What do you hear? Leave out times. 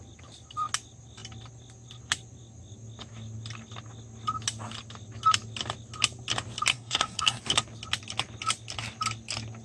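Insects drone steadily with a high, even tone. Over them come scattered sharp metal clicks and clinks as fence tools, chain and wire are handled.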